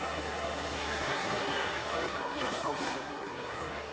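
Hong Kong double-decker electric tram running on street rails: a loud, steady rumble and rattle of its wheels and running gear.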